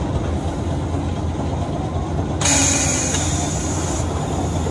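Steady low rumble of Hiroshima Electric Railway 1900-series tram No. 1905, heard from on board. About two and a half seconds in, a sudden loud hiss of released air starts and fades out over about a second and a half.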